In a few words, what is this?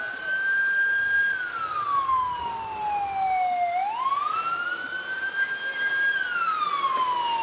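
siren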